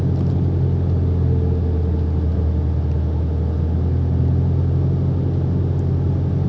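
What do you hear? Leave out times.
Bus engine running steadily, heard from inside the passenger saloon, with a few sharp clicks and rattles.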